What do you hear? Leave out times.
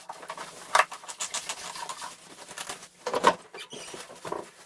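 Wet string mop being pushed and scrubbed over a tiled floor: soft irregular swishing and scraping, with a few sharper knocks.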